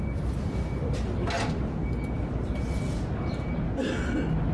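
Short metallic knocks from a truck clutch pressure plate being handled inside the bell housing, one about one and a half seconds in and a louder one about four seconds in, over a steady workshop hum.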